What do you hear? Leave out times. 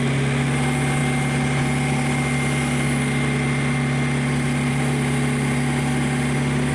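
2005 John Deere 110 tractor loader backhoe's 43 hp diesel engine running at a steady speed while the backhoe boom and bucket are worked.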